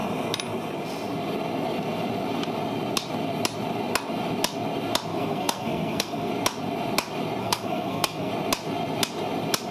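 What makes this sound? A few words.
hammer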